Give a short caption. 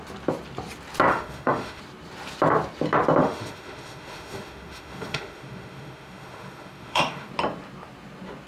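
Thin lavash flatbread rustling as it is folded and wrapped by hand, with ceramic plates knocking and sliding on a wooden tabletop in irregular short clatters.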